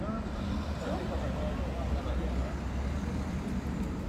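Street noise: a steady low rumble with indistinct voices of people talking.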